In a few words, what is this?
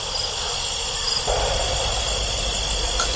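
cricket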